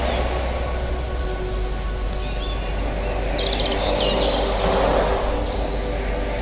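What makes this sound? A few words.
birds and waves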